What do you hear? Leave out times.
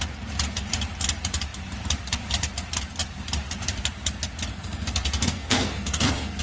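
A 410 cubic inch sprint car V8 running at an uneven idle during an engine check.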